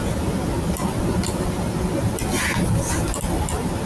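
Computer mouse clicking: about seven short, sharp clicks at uneven intervals, with a brief rustle a little before three seconds in.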